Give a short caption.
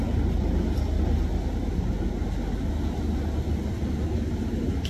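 Motorboat engines running with a steady low rumble.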